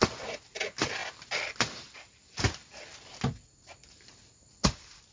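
A hand blade (machete) slashing through undergrowth in about ten sharp cutting strokes. The strokes come fast and uneven in the first two seconds, then sparser, with a hard one near the end.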